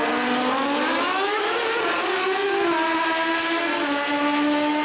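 Two Pro Street drag motorcycles launching off the start line side by side. The engine note climbs steeply for about two seconds, drops at a gear change, then holds high with further small steps as the bikes pull down the track.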